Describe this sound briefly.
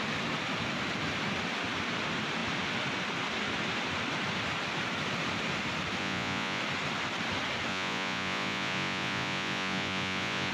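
A river in flood, muddy and swollen after heavy rain, rushing and churning around concrete bridge piers: a steady, loud rush of water.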